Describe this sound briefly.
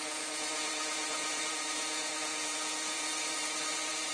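Electric mixer-grinder running steadily at full speed with a loud, even motor whine, grinding green chillies into a paste.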